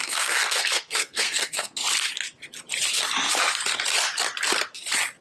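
Blue paper masking being crumpled and pulled off a freshly spray-painted metal soil blocker: an irregular crinkling rustle with short sharp crackles and a couple of brief pauses.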